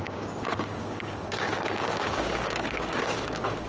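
Handling noise as the camera is moved about on concrete: a few sharp knocks in the first second, then about two seconds of crackly scraping and rustling.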